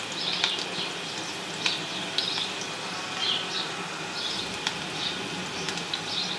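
Chopped garlic and green chillies frying gently in hot ghee for a tadka: a soft, uneven sizzle with a few sharp pops scattered through it.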